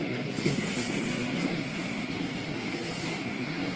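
Automatic car wash heard from inside the car: water spraying against the windows over the steady running of the wash machinery, with a low hum underneath.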